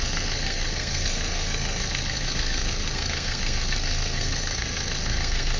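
A vehicle's engine idling steadily, a low even hum that does not change.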